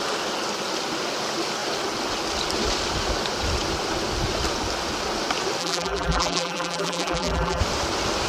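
River rapids rushing steadily, with wind buffeting the microphone in low gusts and a few small clicks.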